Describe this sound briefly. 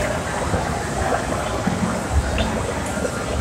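Background hubbub of a large indoor hall: faint distant voices and room noise, with a few low thumps.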